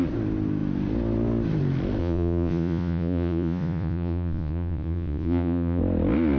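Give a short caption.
KTM 300 SX two-stroke motocross bike's engine, heard from onboard, revving up and dropping back again and again as the rider accelerates out of corners, shifts and rolls off into the next turn.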